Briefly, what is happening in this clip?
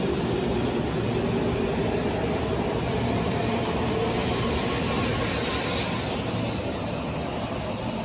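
N700-series Shinkansen train pulling out of the station and accelerating past along the platform.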